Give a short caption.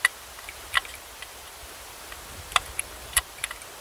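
Small screwdriver clicking and scraping against the tiny screws and metal breaker plate inside a MerCruiser 3.0 L distributor as the points and condenser are worked loose: light, irregular metal clicks, about a dozen, some in quick pairs.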